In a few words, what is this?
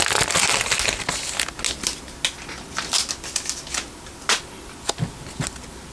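foil wrapper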